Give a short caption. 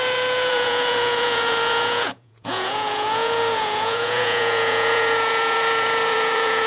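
DeWalt cordless drill boring into brick with a quarter-inch masonry bit in plain rotary mode.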